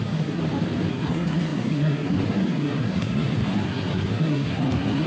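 Steady rumble and hiss of a car driving on a wet highway in rain, heard from inside the cabin, growing slightly louder.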